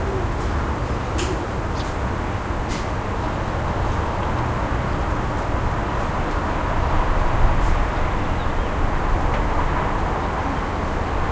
Ambience - morning - window - city - calm - pigeon
Morning ambience at a city window with occasionnal pigeons.
ambiance, ambience, birds, calm, city, field-recording, morning, pigeon, town, window